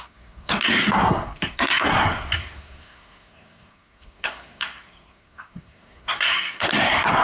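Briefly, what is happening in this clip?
Snooker balls clicking and knocking: the cue striking the cue ball and the balls hitting each other, with duller thuds as balls go into the pockets, over several shots.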